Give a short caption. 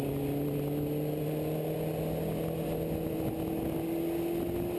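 Honda CBR1100XX Blackbird's inline-four engine heard onboard at track speed under steady wind noise. The engine note dips briefly, climbs slowly and holds.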